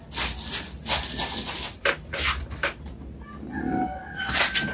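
Thin plastic bags rustling and crinkling as they are handled, in several short rustles over the first three seconds; a rooster starts crowing faintly about four seconds in.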